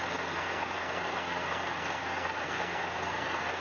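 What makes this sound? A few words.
drilling rig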